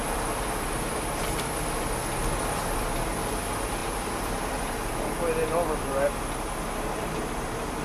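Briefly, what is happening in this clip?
Semi truck's diesel engine running steadily at low speed during a slow reversing manoeuvre, heard from inside the cab.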